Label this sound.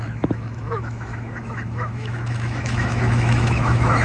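geese and ducks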